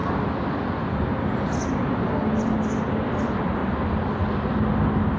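Steady background noise of distant traffic, with a few faint, short high chirps from small birds about one and a half to three and a half seconds in.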